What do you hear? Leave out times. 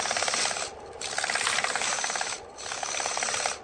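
A gouge cutting into a large wood blank spinning on a lathe.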